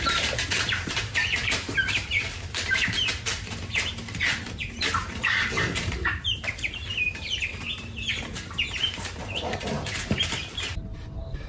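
A small flock of young chickens clucking and cheeping over one another, with many short sharp taps mixed in. The calls stop about a second before the end.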